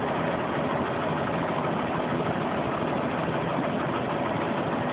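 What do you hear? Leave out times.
Bell 206 JetRanger helicopter in flight, heard from inside the cabin: its Allison 250 turboshaft engine and rotor make a loud, steady drone with a low hum.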